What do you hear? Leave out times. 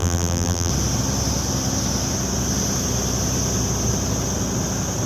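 Truck engine running while driving, with road noise.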